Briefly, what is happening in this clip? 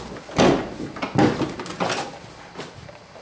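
Footsteps on a wooden floor and a door being handled.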